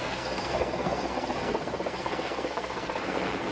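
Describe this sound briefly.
Sikorsky helicopter flying overhead.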